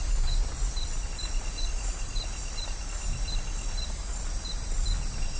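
Amazon rainforest night ambience: a steady high insect chorus with one insect's short chirp repeating about twice a second, over a faint low rumble.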